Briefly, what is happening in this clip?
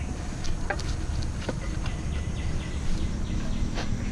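A series of sharp knocks as a hoe strikes the earth of a pit in a small, enclosed dug-out room.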